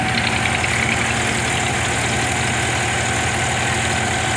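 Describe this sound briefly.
A wooden abra water taxi's inboard diesel engine running steadily underway, heard from on board, with a constant high tone over its low drone.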